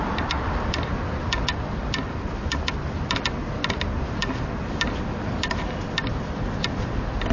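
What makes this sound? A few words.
footsteps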